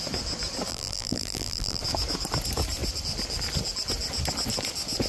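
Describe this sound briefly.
Cicadas singing in a steady, high, finely pulsing drone, over a low rumble of wind on the microphone and a few faint clicks.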